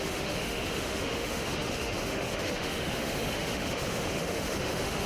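Mountain creek running high, whitewater rushing over boulders: a loud, steady rush of water with no let-up.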